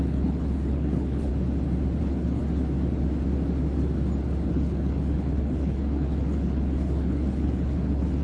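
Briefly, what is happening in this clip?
Passenger jet cabin noise in flight: a steady, even low rumble of engines and airflow with no distinct events.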